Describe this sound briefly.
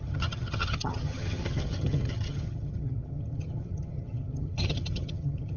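Close handling noises of a freshly caught hairtail being dealt with over a plastic fish box.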